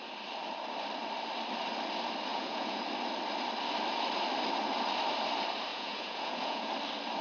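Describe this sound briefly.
Wind rushing over the microphone of a moving motorcycle, a steady roar that swells and eases with the bike's speed.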